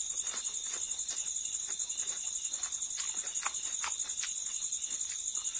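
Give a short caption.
Steady high chirring of crickets or other insects in the background, with scattered short clicks and crunches of someone chewing spicy fried silkworms and rice close to the microphone.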